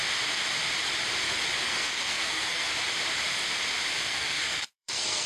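Steady, even rushing outdoor background noise. About four and a half seconds in it drops out completely for a split second, then carries on unchanged.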